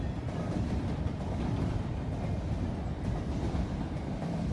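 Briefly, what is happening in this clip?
Double-stack intermodal freight train's container well cars rolling past at close range: a steady, loud rumble of steel wheels on rail with rattling and clicking as the trucks pass over the track.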